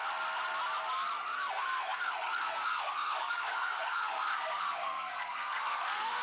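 Several sirens sounding at once, a fast yelp rising and falling about four times a second that gives way to slower wailing sweeps near the end, over steady street noise.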